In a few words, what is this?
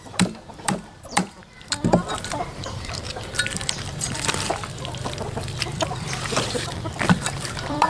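cleaver chopping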